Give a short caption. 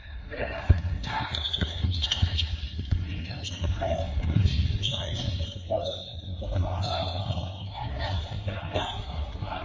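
A basketball game on a hardwood gym court: the ball bouncing repeatedly as it is dribbled, with players' voices calling out, all echoing in the large hall.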